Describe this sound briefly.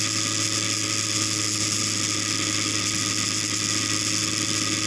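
Vehicle engine running at a steady cruise, heard as a constant hum with a few held tones, mixed with hissing wind and road noise on a mounted camera.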